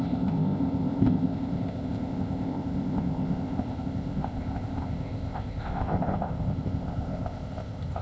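Car engine running at low speed as a small MPV crawls over a rough, broken gravel road, a steady low hum throughout.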